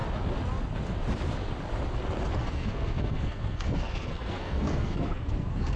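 Wind buffeting the camera's microphone: a steady, deep rumbling noise.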